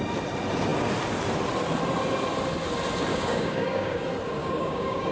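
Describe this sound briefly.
Steady roar of rough surf and wind, waves breaking continuously.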